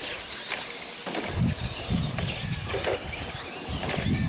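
Radio-controlled monster trucks driving hard across a dirt track: a low, pulsing rumble of tyres and chassis with scattered knocks and clatters, picking up about a second in.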